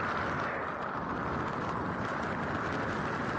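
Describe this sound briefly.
Wind and rain rushing over a vehicle-mounted camera's microphone while driving through a severe thunderstorm.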